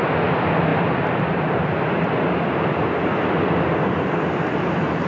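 Airbus A400M Atlas's four turboprop engines and propellers running on the runway: a loud, steady drone with a low hum underneath.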